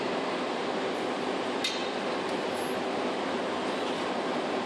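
Steady, loud machinery noise of a metal ingot-casting line, with a single metal clink of a tool against the pan or moulds about two seconds in.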